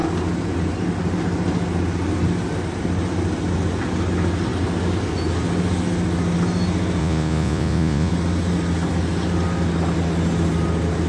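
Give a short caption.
Caterpillar 336 hydraulic excavator's diesel engine running steadily as the machine climbs a rocky slope on its tracks.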